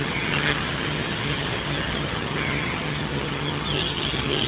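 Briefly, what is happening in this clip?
Steady outdoor background noise with a few faint, short bird calls.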